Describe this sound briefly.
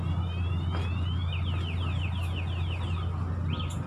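A ship's machinery drone, low and steady, fills the deck.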